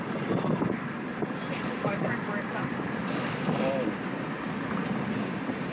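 Steady road and engine noise inside a car moving along a highway, with brief bits of muffled talk.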